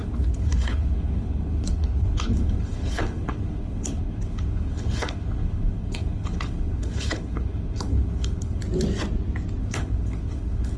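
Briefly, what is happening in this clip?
Tarot cards being laid out and turned over by hand.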